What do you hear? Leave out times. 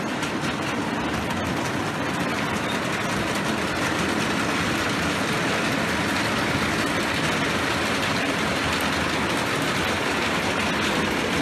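O gauge model trains running on the layout's track.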